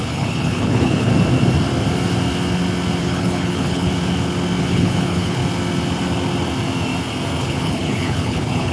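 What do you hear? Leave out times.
Sport motorcycle engine running under way at fairly steady revs, heard from the rider's helmet, with a constant rush of wind. The revs hold steady for a long stretch.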